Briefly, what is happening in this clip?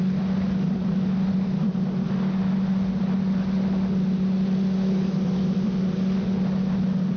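The Sky Surfer 3 RC plane's electric motor and propeller drone steadily, heard from the GoPro strapped to the plane in flight.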